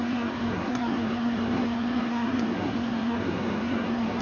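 Steady electrical hum from the homemade electropolishing rig's power supply while the carbon fibre brush works a stainless steel weld seam, with three faint, brief high ticks.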